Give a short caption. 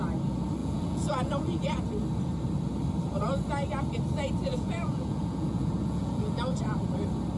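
A steady low rumble throughout.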